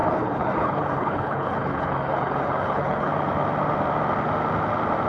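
MV Agusta Brutale 800 three-cylinder motorcycle ridden at a steady speed, its engine and the rushing air blending into an even, muffled drone as heard from a camera on the bike.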